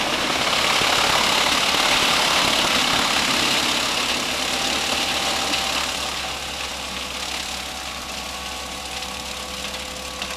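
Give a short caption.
Diesel-driven Musmax wood chipper chipping brushwood and branches: a loud, dense grinding noise over the engine's steady drone.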